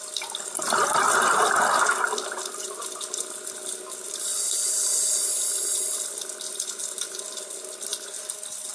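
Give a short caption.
Scuba diver breathing through a demand regulator underwater.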